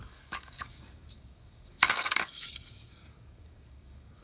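A small metal object clatters briefly on a wooden tabletop about two seconds in, with a faint click of handling just before it.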